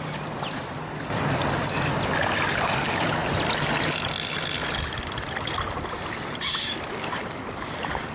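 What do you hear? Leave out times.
River water flowing steadily, with several brief, louder rushes of noise on top.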